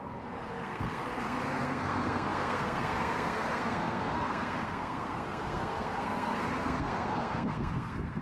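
Road traffic: tyre and engine noise of passing vehicles, a steady rush that swells over a few seconds and eases off near the end.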